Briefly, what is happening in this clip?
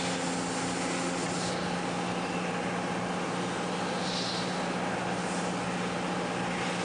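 Steady hum of shop machinery.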